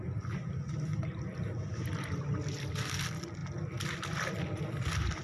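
Footsteps and rustling through wet, swampy undergrowth, with a few sharper crunches about three and four seconds in, over a steady low rumble on the microphone.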